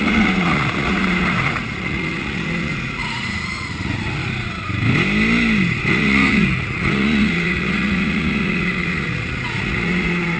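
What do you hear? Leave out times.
Snowmobile engine running under changing throttle.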